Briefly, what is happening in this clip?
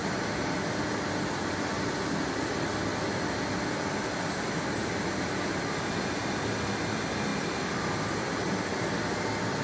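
CNC router spindle running and cutting an aluminum composite (Alupanel) sheet, with its dust extraction drawing air through the hose. The result is a steady, unbroken machine noise.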